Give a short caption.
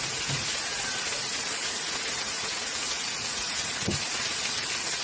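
Fish steaks sizzling in hot oil in a frying pan, a steady dense hiss.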